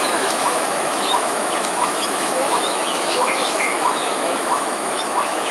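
Outdoor ambience: a steady hiss with short chirping calls repeated about twice a second, and scattered higher chirps among them.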